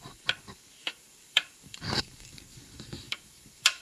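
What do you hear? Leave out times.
Metal parts of an old heavy machine's mechanism being handled and moved by hand.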